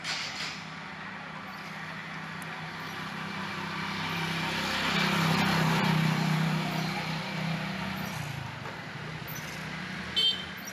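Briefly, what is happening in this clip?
Roadside traffic.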